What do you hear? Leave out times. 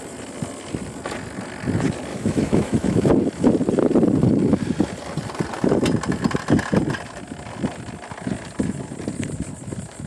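Wind buffeting the microphone in uneven gusts while riding along on a trike, with a few brief clicks and rattles.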